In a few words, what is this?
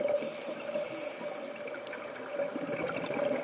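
scuba bubbles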